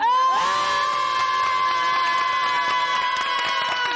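A group of women holding one long, high-pitched shout together, the drawn-out 'au!' at the end of a chanted cheer. It rises at the start and then stays steady and loud.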